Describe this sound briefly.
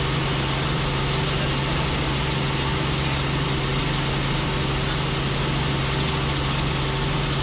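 Helicopter in flight.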